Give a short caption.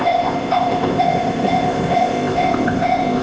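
Japanese level-crossing alarm ringing in an even, repeating kan-kan tone while the crossing lights flash, over the rumble and wheel clatter of Kintetsu commuter trains passing.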